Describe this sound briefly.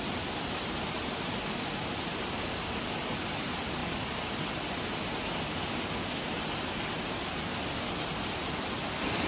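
Kaminari-daki waterfall's roar, heard close up from behind the falling curtain of water: loud, steady rushing of water crashing onto rock. The loudness jumps up or down abruptly a few times.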